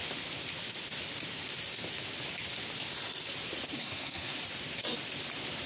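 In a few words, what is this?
blowing on fire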